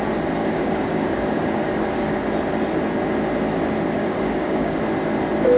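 Steady cabin noise inside an Airbus A310-308 in flight: its General Electric CF6 turbofan engines and the rush of air make an even hum with a faint steady drone in it. About five and a half seconds in, a single clear tone sounds and holds for about a second.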